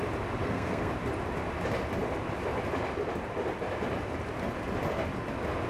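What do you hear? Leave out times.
JR 211 series electric train running along the line, heard from inside the driver's cab: a steady rumble of wheels on rail, with a few clicks over rail joints.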